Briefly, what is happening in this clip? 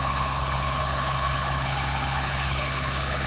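Engine of a trailer-mounted portable air compressor running.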